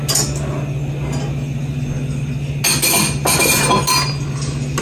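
Chopsticks and a spoon clinking against a ceramic noodle bowl: one light tap near the start, then a quick run of clinks about three seconds in.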